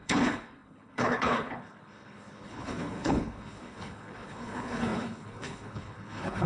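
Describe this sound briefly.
Hammer blows on a rusted-up arbor press, struck to knock loose a seized part.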